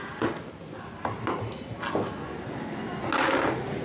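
Metal scissors clicking and clattering as they are handled and set down in a wooden tray among plastic bottle holders, a few light clicks and then a louder clatter a little over three seconds in.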